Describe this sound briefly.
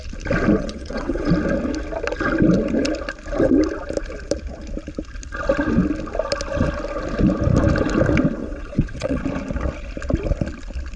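Underwater sound picked up by a camera below the surface.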